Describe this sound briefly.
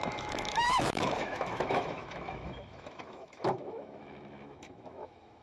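A car crash heard from inside the dashcam car.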